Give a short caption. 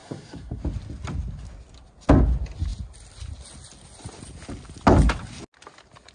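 Building work on a wood-framed wall.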